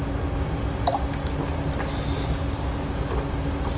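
A man chewing a bite of chili pepper, with a few faint wet mouth clicks and a short breath, over a steady low electrical hum.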